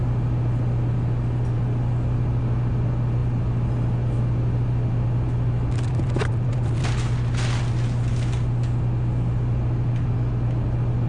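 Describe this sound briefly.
A steady low hum.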